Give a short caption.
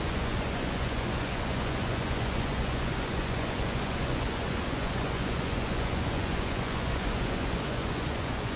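Steady pink noise.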